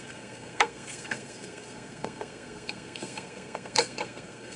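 A few faint, sparse metallic clicks as a screwdriver seats in and turns the small end screw of a Singer 66 sewing machine's feed linkage; the loudest click comes about four seconds in.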